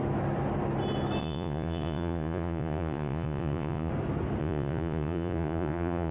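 Cessna 172M Skyhawk's four-cylinder Lycoming piston engine and propeller droning steadily in flight.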